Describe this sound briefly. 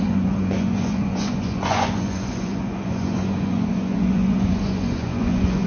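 Car engine idling steadily, a low even hum.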